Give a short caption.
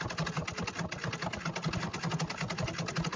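Antique treadle sewing machine stitching free-motion embroidery, its needle going up and down in fast, even strokes as it fills in a petal.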